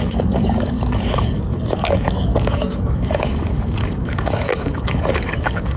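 Dog chewing and biting into a whole raw black chicken, giving irregular crunches and clicks, the loudest about three-quarters of the way through.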